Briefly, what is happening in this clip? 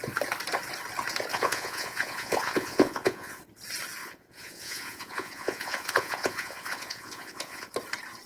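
Spatula beating eggs and sugar by hand in a mixing bowl: continuous wet sloshing and scraping of the liquid batter.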